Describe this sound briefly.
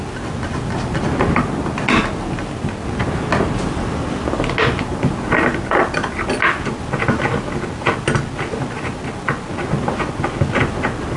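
Scattered small clicks and knocks of a brass ship's-style barometer being handled and set into its gimbal in a wooden box, at no steady rhythm.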